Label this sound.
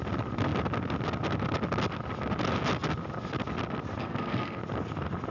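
wind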